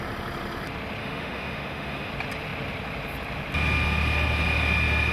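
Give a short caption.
Engines running steadily.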